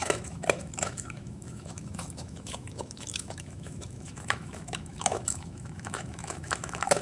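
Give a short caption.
Dog eating dry kibble from a stainless steel bowl.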